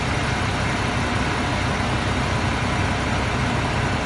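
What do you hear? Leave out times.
Large coach bus engine idling with a steady, unchanging hum.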